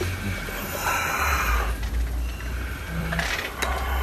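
A light tap of a clear plastic cup set down on a table, then faint breathing over a low hum.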